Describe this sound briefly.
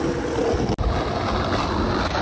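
Skateboard wheels rolling on concrete pavement.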